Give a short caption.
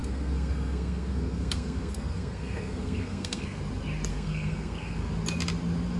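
Groceries being set on a white plastic shelf cart: light clicks and knocks of bottles and containers on the plastic, over a steady low hum.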